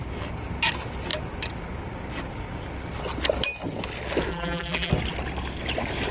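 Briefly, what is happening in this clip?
Landing net being worked over the side of a boat to land a catfish: a few sharp clicks and knocks of the net frame and handle, over a steady low rumble.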